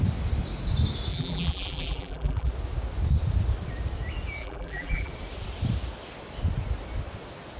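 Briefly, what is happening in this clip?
Outdoor woodland ambience: small birds calling.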